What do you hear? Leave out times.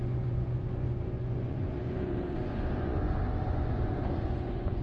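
Boat's outboard engine running at a steady speed as the boat moves across the water, a steady low drone with even overtones over a rushing noise of wind and water.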